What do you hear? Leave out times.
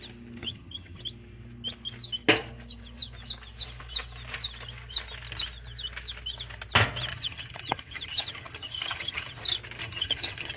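Two-day-old Speckled Sussex and Americauna chicks peeping, a constant run of short, high cheeps overlapping one another, with a few sharp knocks now and then.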